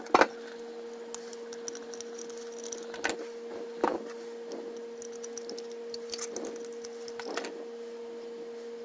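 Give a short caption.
Soldering a rod into a metal jar lid.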